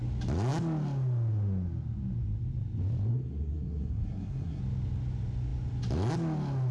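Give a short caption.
Racing stock car engines running loud and steady, with about five cars passing close at speed, each pass a falling rush of engine pitch.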